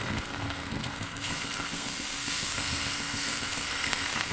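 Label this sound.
mechanical hum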